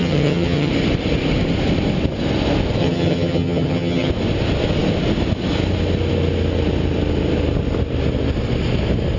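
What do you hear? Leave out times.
Ducati Diavel's L-twin engine heard from an onboard camera, riding through city traffic: the revs rise and fall several times as it accelerates and eases off, over steady road and wind noise.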